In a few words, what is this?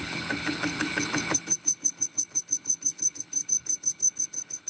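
metal lathe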